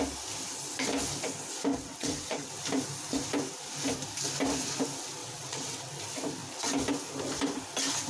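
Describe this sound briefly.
Wooden spatula scraping and knocking irregularly against an aluminium kadhai as khoya is stirred into hot ghee-roasted wheat flour, with a faint steady sizzle from the still-hot mixture underneath.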